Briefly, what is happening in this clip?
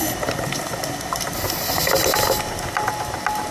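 Scuba diver breathing through a regulator, heard underwater.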